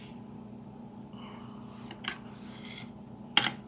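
Sharp metal clinks of a small wrench on a nut as the bolt of a V-slot gantry plate's wheel is tightened. There is one clink about two seconds in and two close together near the end.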